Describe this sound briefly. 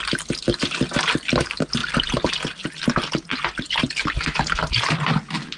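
Dry corn-cake meal tipped from a plastic jug into a plastic bowl with a brief rushing pour.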